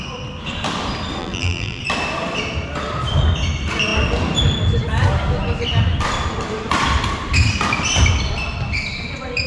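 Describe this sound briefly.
Badminton doubles rally on a wooden sports hall floor: rackets striking the shuttlecock in sharp clicks, with many short squeaks from court shoes and thuds of footsteps throughout.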